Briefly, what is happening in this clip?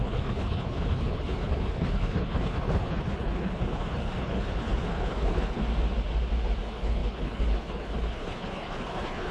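Inside a car going through a tunnel car wash: water spray and the cloth wash equipment are drumming on the car body, with a low rumble underneath.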